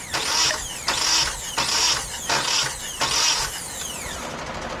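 Nissan KA24DE four-cylinder engine cranking on the starter for a compression test of cylinder 3, with an even pulsing rhythm of about one beat every three-quarters of a second. The cranking stops near the end.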